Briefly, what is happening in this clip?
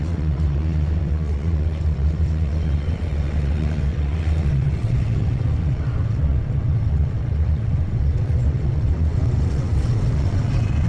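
A steady low rumble throughout.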